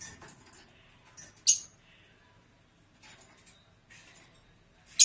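Sun conures giving two short, sharp, loud squawks about three and a half seconds apart, with fainter soft chatter and small noises between them.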